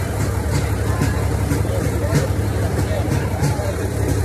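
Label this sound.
vehicle engine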